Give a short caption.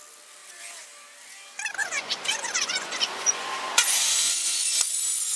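Light scraping and rubbing of hand work on a hardboard template.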